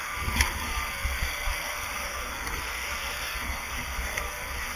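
Low, gusting wind rumble on an action camera's microphone, with a single knock about half a second in.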